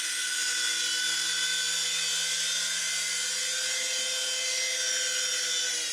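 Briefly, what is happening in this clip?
Jamara EC135 DRF toy RC helicopter in flight, its small electric motors and rotors giving a steady whine whose pitch wavers a little with the throttle.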